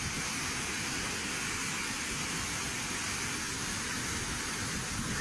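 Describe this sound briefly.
Continuous noise of heavy rain and rushing floodwater.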